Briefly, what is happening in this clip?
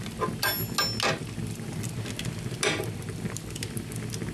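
A metal pot of greens hanging over an open hearth fire, with a steady low crackle and simmer and occasional clanks and rings of metal.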